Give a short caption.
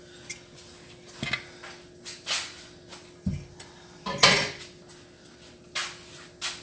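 Scattered clinks and knocks of kitchen utensils and cookware, about half a dozen.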